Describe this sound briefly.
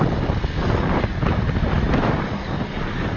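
Hero Xpulse 200 motorcycle's single-cylinder engine running under throttle as the bike is ridden over big rocks on an off-road trail, with many short knocks and clatter from the wheels and suspension.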